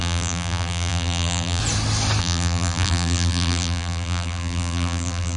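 Steady low machine hum at one constant pitch, growing louder in the middle and stopping near the end, with a few faint bird chirps above it.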